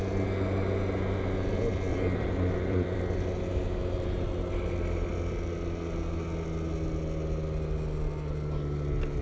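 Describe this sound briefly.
Scooter with a TPR 86cc big-bore kit on its two-stroke Minarelli engine, under way.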